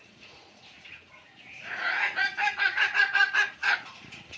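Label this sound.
chicken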